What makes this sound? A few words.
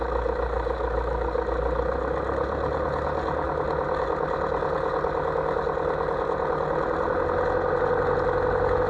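airplane engine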